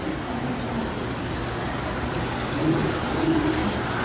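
Steady hiss of a large indoor hall's room tone, with faint distant voices about three seconds in.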